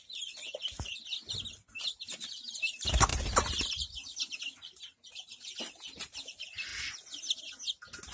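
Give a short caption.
Young desi chickens peeping continuously while they peck grain from a feeder, with light tapping of beaks.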